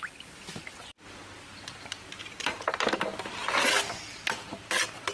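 Raw chicken pieces tipped from a steel bowl onto a large steel plate: a run of wet slaps and metal clinks and clatters, busiest around three to four seconds in. Before that, faint handling of raw meat on the plate.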